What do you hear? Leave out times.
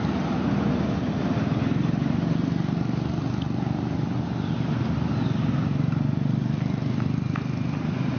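Road traffic passing.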